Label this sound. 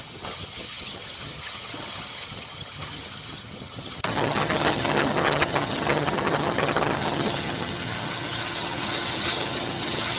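wind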